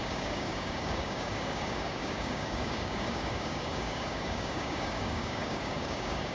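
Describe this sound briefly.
Steady rush of a mountain stream's white water tumbling over rocks.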